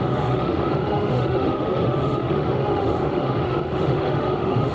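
Waste vegetable-oil burner firing into a brick-lined drum furnace: a steady rushing noise of flame and blower air, the burner running flat out as the furnace preheats.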